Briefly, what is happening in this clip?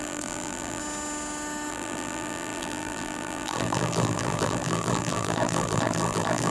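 Automatic die cutting press for jewellery dies humming while switched on.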